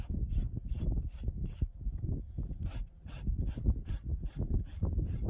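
Hoof rasp scraping across a lifted hoof in steady, regular strokes, about two to three a second, over a low rumble.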